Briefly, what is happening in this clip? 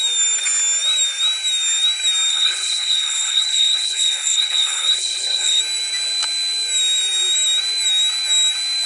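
Compact trim router running at full speed as a piece of wood is fed past the bit.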